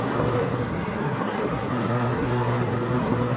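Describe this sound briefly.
1999 Freightliner semi truck's diesel engine idling steadily.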